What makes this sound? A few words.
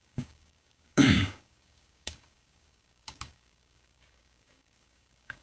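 breathing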